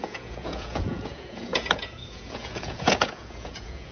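Small wooden decor blocks knocking and clattering against each other as they are handled and set back down on a shelf: a few sharp knocks, the loudest about three seconds in, over a steady low hum.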